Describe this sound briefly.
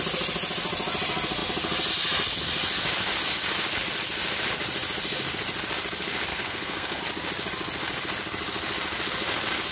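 Compressed air hissing from an air-hose nozzle as it blows dust out of a cylindrical truck air filter element, over the steady running of a belt-driven piston air compressor.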